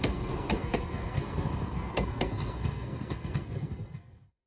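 EMR Regional diesel multiple unit passing, a steady rumble with its wheels clacking sharply over the rail joints. The sound fades as the train draws away, then cuts off abruptly about four and a half seconds in.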